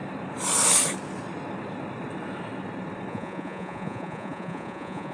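Steady low hum of an idling engine, with one short, loud hiss lasting about half a second, about a second in.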